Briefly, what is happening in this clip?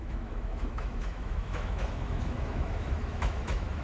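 Diesel train passing.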